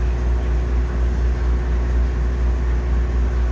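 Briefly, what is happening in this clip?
Steady low rumble and hum of running aquarium equipment, with a faint constant tone and an even hiss.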